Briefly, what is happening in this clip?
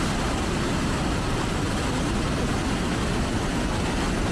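Steady roar of a waterfall and whitewater rushing through a rock canyon.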